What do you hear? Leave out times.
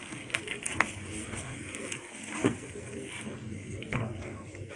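Kittens scuffling and batting at a headband's dangling cords on a foam play mat and scratching post: faint rustling with scattered light taps and knocks.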